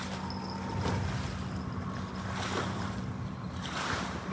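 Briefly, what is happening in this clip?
Steady motor hum with wind buffeting the microphone in soft gusts.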